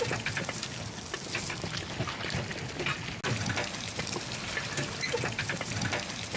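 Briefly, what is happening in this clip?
Horse-drawn wooden cart on car-tyre wheels rolling along a muddy dirt track: a dense, irregular clatter of knocks and rattles from the cart and the horse's hooves, with the wheels squelching through mud and puddles.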